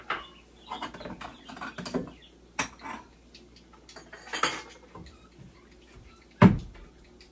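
Dishes and cutlery clinking and knocking as they are handled on a kitchen counter: a string of separate clicks and taps, with one loud clunk about six and a half seconds in.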